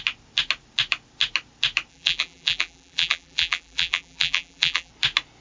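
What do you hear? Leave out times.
Mechanical keyboard with Akko V3 Cream Black Pro linear switches, GMK ABS Cherry-profile keycaps and an FR4 plate in an aluminium case, typed on fast and continuously.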